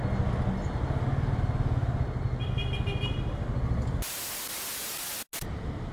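Hartford Leopard 223 cruiser's carburetted engine running steadily at low revs as the bike rolls along and stops. About four seconds in, it is replaced by a second of even hiss and a brief dropout, then the engine sound returns.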